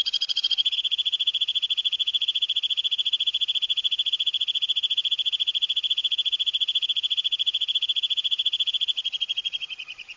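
A high, rapid, evenly pulsed rolling trill ('tembakan ngerol') held for about ten seconds. It is the kind of call played to tutor white-rumped shamas. It drops slightly in pitch and fades near the end, then cuts off.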